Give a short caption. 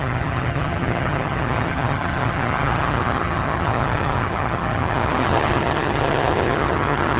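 Rolls-Royce Trent 700 engines of an Airbus A330-300 at takeoff power, a deep rumble. After an abrupt cut, a Boeing 747-400 freighter's four jet engines whine on final approach, a high tone slowly falling.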